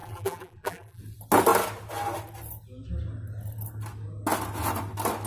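Hydraulic PTO pump's metal parts clinking and scraping as they are handled on a metal tray, in a few irregular knocks, the loudest about one and a half seconds in, over a steady low hum.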